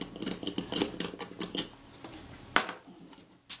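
A small steel tool picking and scraping at a glue-covered screw on the metal body of a Retina IIa camera: a quick run of light metallic clicks for about two seconds, then one sharper click a little under three seconds in.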